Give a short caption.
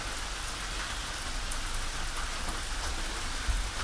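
Steady rain falling on a tin roof.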